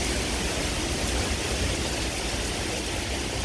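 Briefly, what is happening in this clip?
Derecho wind blowing hard with heavy rain: a steady rushing noise, with wind rumbling on the phone's microphone.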